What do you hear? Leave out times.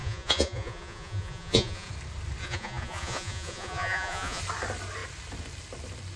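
A spoon stirring gram-flour (besan) batter into hot tempering in a metal kadhai, scraping the pan with some sizzling and five sharp knocks of the spoon against the metal.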